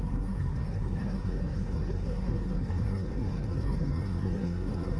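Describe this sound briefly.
Helicopter cabin noise in flight, heard from inside a Brazilian Air Force helicopter: a loud, even drone with a few steady whining tones above it, unchanging throughout.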